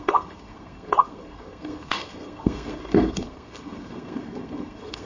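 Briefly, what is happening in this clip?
Smartphones being handled and set down on a wooden desk: a string of sharp, irregularly spaced clicks and knocks.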